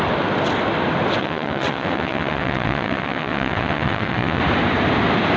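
Sea surf breaking and washing up a sandy beach: a steady rush of waves. A few low thumps on the microphone come near the end.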